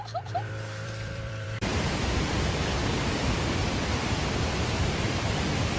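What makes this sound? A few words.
river rapids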